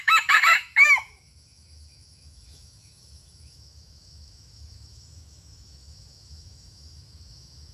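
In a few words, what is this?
rooster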